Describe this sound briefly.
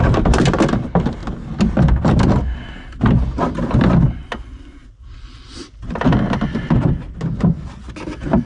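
Hard plastic cab trim panels of a John Deere 6190R being pushed and worked into place: irregular knocks, clicks and scraping of plastic against the cab.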